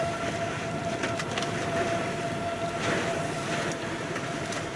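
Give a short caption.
Heavy rain pouring on a vehicle, heard from inside the cab.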